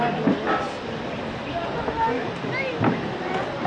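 Indistinct talking and chatter of several people close by, over a steady noisy background, with two short knocks, about half a second in and about three seconds in.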